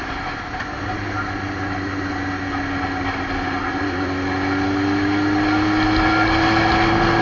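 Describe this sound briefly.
Motorcycle engine running on the move, its pitch climbing slowly and dropping back at each gear change, with wind and road noise that grows louder as speed rises.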